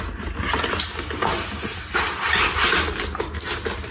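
Cardboard packaging rustling and scraping as a plastic extension board is slid out of its box, with a few light knocks.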